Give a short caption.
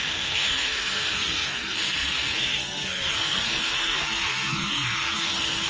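Electric animal clippers buzzing steadily as they shave the fur around a dog's wounds.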